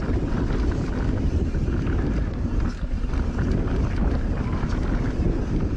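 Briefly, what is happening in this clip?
Wind buffeting the microphone and the steady rumble of a mountain bike rolling fast down a dirt trail, with tyres on loose dirt and many small knocks and rattles from the bike.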